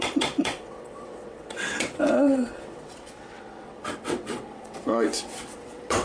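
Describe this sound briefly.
Scattered knocks and clatter as a laser-cut wooden filter box is picked up, tipped and set down, over the steady hum of its inline extractor fan running.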